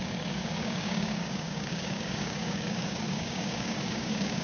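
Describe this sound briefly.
A pack of go-kart engines droning together as the field rolls around the dirt oval at pace speed.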